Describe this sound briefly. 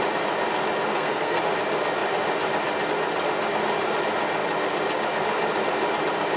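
Metal lathe running steadily with its chuck spinning as a tool turns a 60-degree point on a lathe centre: a continuous mechanical whir of the machine with the cut.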